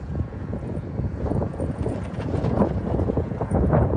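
Wind buffeting the microphone and a bicycle rattling along a wet, slushy street, with many small irregular knocks from the bumpy ride.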